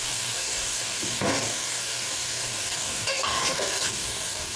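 Diced onion and shallot sizzling in oil in a metal pot, stirred with a metal spatula. The spatula knocks the pot once about a second in, then scrapes and clicks across the pot bottom from about three seconds in.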